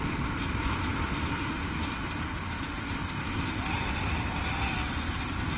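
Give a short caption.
Airflow buffeting the microphone of a paraglider pilot's harness-mounted camera in flight: a steady low rumble that swells and eases.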